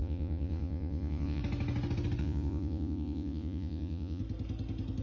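A small engine running steadily close by, with an even, rapid chugging pulse of about eight to ten beats a second.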